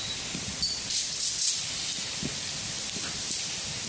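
Steady hiss of the recording's background noise in a lull between questions, with a few brief louder noises between about one and two seconds in.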